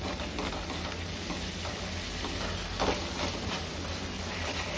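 Silicone spatula stirring and scraping a thick onion-and-spice masala paste in a non-stick kadhai, with the soft sizzle of the paste frying. A few stronger scraping strokes come about three seconds in.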